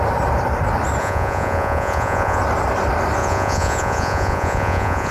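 Scattered short chirps and calls from a flock of small birds over a steady low rumble.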